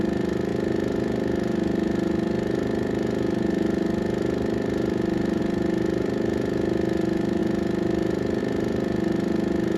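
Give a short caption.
16mm film projector running: a steady mechanical whir with a fast, even flutter underneath, unchanging throughout.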